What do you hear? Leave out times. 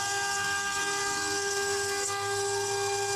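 CNC router spindle with an end mill cutting an aluminium plate.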